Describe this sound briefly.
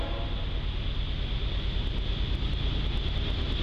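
Norfolk Southern freight train's locomotive horn blowing for a grade crossing.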